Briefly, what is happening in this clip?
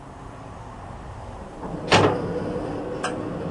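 Case 230 square baler's needle and knotter mechanism being cycled.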